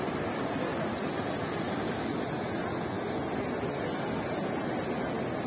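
Zayandeh River water rushing and churning steadily around the stone pier footing of the Si-o-se-pol bridge.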